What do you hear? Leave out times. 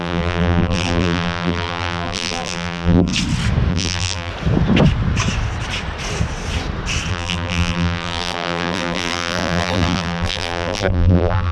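Wind rumbling on the microphone.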